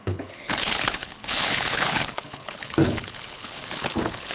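Plastic shopping bags and potato chip bags crinkling and rustling as they are handled, loudest about one and a half seconds in.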